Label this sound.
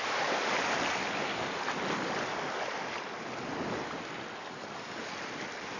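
waves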